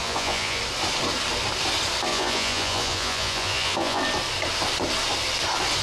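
Crushed green chilli thecha with onion and tomato frying in hot oil in a kadhai, sizzling steadily while a metal spatula stirs and scrapes across the pan in irregular strokes.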